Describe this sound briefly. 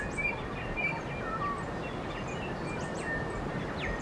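Dawn chorus of many native forest birds singing and calling at once: a busy, overlapping mix of short chirps, whistles and trills.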